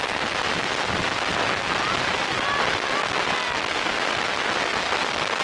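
Steady crackling hiss on the microphone, with a few faint, short distant shouts from rugby players about one and a half to three and a half seconds in and again near the end.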